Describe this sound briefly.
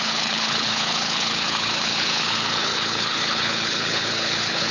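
Push lawn mower's small Briggs & Stratton engine running steadily at a constant speed.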